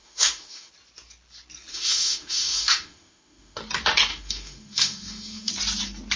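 Cardboard and paper packaging being handled: rustling, sliding and sharp taps and clicks as the card sleeves and band box are pulled out and set down. A low steady hum comes in about halfway through.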